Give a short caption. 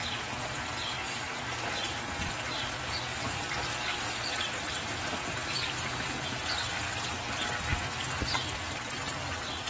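Rouen ducks dabbling and splashing in a shallow pond as they hunt goldfish, over a faint steady background with many short high chirps.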